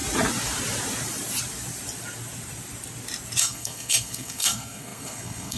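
Small scissors snipping crochet thread ends: a few sharp clicks in quick succession about three and a half to five seconds in, and one more near the end. A soft rustle of handled yarn comes first.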